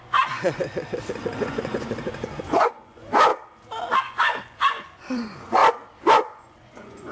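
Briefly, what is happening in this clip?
Several small dogs barking and yipping over and over in short, sharp calls as they play.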